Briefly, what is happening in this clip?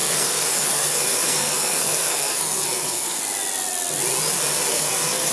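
Electric hub motor, driven by Nucular controllers, spinning its raised wheel at high speed: a steady whir with a high electric whine.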